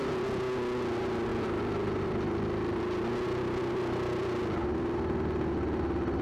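Honda 600 engine of a tubular-frame prototype race car running at steady low revs while the car rolls slowly, its pitch easing slightly in the first second and then holding.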